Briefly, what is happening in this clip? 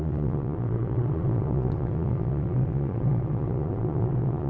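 A car driving at a steady speed, heard from inside the cabin: a steady low engine hum over tyre and road noise.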